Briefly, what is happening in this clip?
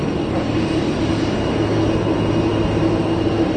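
Boeing 747-400F freighter's four turbofan engines running at taxi power.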